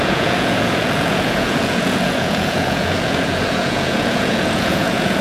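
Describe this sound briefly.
Several OHV clone-engined dirt karts, small single-cylinder four-stroke engines, running together at racing speed around the track as a steady, overlapping engine drone.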